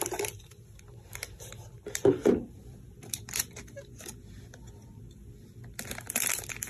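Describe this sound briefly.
Clear plastic wrapping crinkling and tearing as it is pulled off a small boxed item by hand, in two spells, with a short bump in between.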